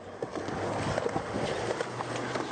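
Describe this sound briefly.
Skateboard wheels rolling on concrete and the trucks grinding along a concrete ledge, with several sharp clacks of the board hitting and landing.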